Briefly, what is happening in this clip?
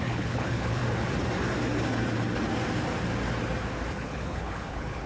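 Traffic noise.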